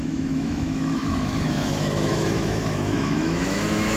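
Quad bike (ATV) engine running close by, its pitch dipping and rising as it is throttled off and on again.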